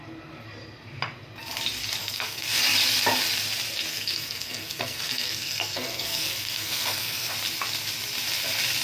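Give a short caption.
Diced ingredients frying in hot oil in a stainless steel frying pan.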